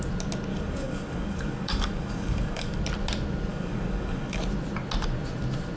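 Scattered clicks of computer keyboard keys and mouse buttons as a Blender user selects and moves mesh vertices, with a quick run of clicks near the end, over a faint steady low hum.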